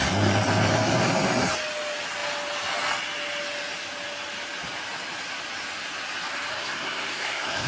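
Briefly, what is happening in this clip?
A vacuum cleaner running loudly with a steady whine while its hose nozzle is held to a cat's fur.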